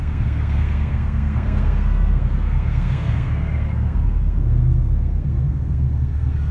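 Dodge muscle-car V8 engine idling with a deep, steady rumble, heard from inside the cabin. Near the end an engine revs up, its pitch rising and growing louder, as the cars pull away.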